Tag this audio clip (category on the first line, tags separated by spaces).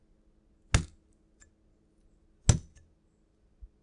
Sound effects > Objects / House appliances
punch stab slice